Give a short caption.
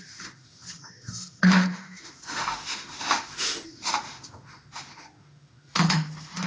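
Plastic chicken feeder being handled: irregular clatter and knocks of the plastic bottle and red lid.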